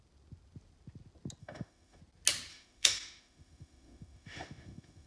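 Click-type Snap-on torque wrench pulled slowly on a cylinder head bolt: two loud sharp clicks with a short ringing tail, about half a second apart, partway through, the wrench breaking over at its 120 ft-lb setting. A quick run of lighter clicks follows near the end.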